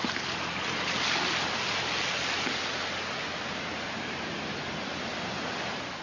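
Ocean surf breaking and washing up the beach: the rush of water swells about half a second in and then holds steady.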